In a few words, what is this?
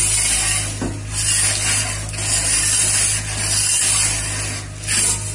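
pizza peel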